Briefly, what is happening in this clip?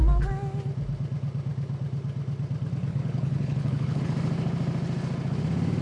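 Motorcycle engine idling with a steady, fast, even pulse.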